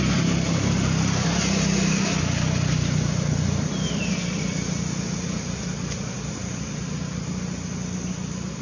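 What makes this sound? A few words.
vehicle engine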